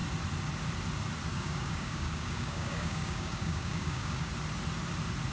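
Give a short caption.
Steady low rumble of kitchen ventilation machinery, unchanging throughout, with a faint thin hum above it.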